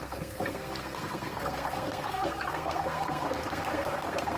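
Chopped onions sizzling and crackling in hot oil in a pan, a little louder from about two seconds in.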